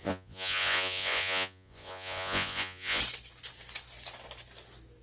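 Paper rustling as notebook pages are leafed through, with a few light clicks and taps.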